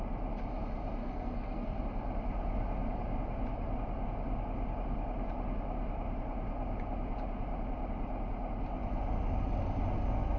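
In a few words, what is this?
diesel locomotive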